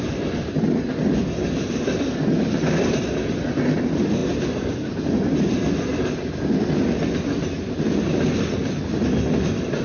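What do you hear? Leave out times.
Freight cars of a long train rolling past close by: tank cars, lumber flatcars and autoracks making a steady rumble of steel wheels on the rails, with repeated clicks as wheels pass over the track.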